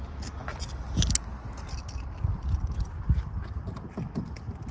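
Footsteps on asphalt: irregular low thumps and shoe scuffs, with small sharp clicks and rustles mixed in.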